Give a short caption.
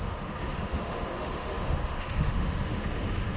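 Wind buffeting the microphone of a camera mounted on a moving bicycle: a continuous rush with an uneven, gusting low rumble.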